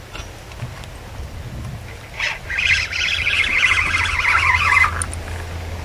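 Fishing reel being wound, a dense whirring buzz that starts about two seconds in and stops sharply nearly three seconds later, after a single sharp click near the start.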